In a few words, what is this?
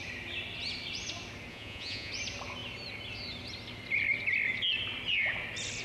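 bird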